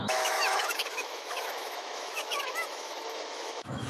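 Spinning fishing reel working under load while a hooked fish is fought, giving a steady mechanical whirr with short bird chirps over it.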